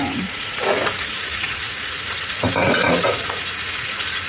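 Pork pieces frying in a stainless steel wok as they are dropped in with tongs: a steady sizzle, with a few sharp tong clicks about a second in and a louder burst of sizzling and clatter about three seconds in.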